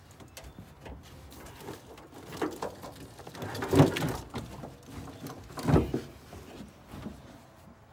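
Molded car carpet rustling and scraping as it is pushed and worked into place around a loose wiring harness on a car's bare floor, with a few dull knocks, the loudest about three and a half seconds in and another about two seconds later, and low straining grunts from the effort.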